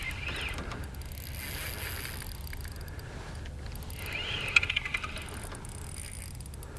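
Spinning reel being cranked to bring in a hooked bass, a faint whirring of its gears in two short spells that rise and fall in pitch, the second ending in a few clicks.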